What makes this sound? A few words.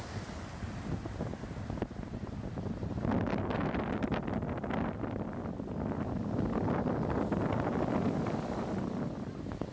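ocean surf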